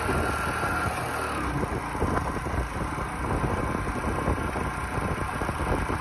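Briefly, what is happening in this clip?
Motorcycle engine running under way, heard from the rider's seat, with road and wind noise.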